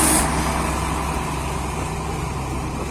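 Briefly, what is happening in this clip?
Narrow-gauge diesel locomotive hauling a passenger train close past.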